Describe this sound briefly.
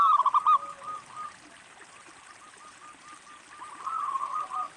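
Local-strain zebra dove (perkutut) cooing: six loud phrases, each a quick rolling run of short repeated coos.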